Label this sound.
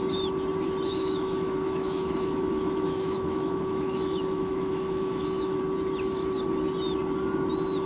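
eagle chick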